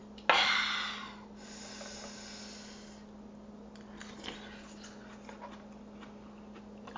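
A woman breathes out sharply and loudly about half a second in, followed by a softer, longer breath out; then small spoon clicks and chewing sounds as she eats, and a short breathy puff near the end.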